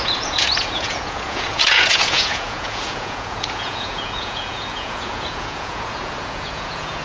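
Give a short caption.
Small birds chirping over steady outdoor background noise.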